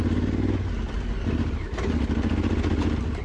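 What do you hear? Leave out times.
Adventure motorcycle engine running as it is ridden over a rocky trail, its revs rising and falling with the throttle several times.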